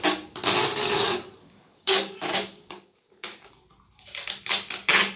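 Packing tape being pulled off its roll in several quick, crackling pulls and wrapped around the necks of two plastic water gallons joined mouth to mouth.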